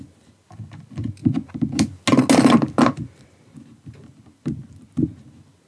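Paper card being handled and pressed down on a glass craft mat: soft knocks and taps, with a brief loud rustle of card and tape about halfway through.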